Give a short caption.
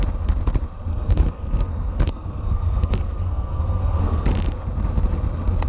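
Wind rushing over the microphone of an onboard camera on a racing bicycle at speed, with a faint steady hum underneath and scattered sharp clicks and rattles.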